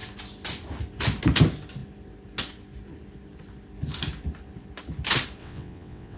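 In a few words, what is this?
cat playing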